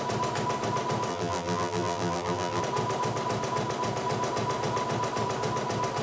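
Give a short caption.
CNY E900 portable embroidery machine stitching a design.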